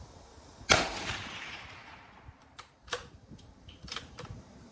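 A single rifle shot from a Rossi RB22M .22 WMR firing a CCI 40 grain total metal jacket round, about a second in, its report echoing away over about a second. A few quieter sharp clicks follow a couple of seconds later.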